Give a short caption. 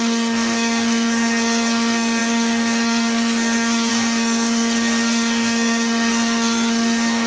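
Paramotor engine and propeller running at a steady cruise throttle, giving a constant high-pitched hum.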